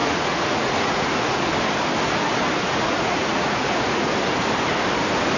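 Iguazu Falls: a steady, loud rush of white water plunging over the cliff into the misty gorge below.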